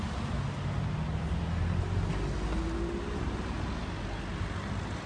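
Street traffic noise: a low rumble of road noise, with a motor vehicle's engine passing close by from about half a second in for a few seconds.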